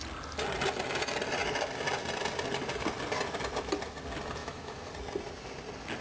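Hand ratchet clicking rapidly as the screws holding the stock fuel pressure regulator to the fuel rail are turned out, starting about half a second in.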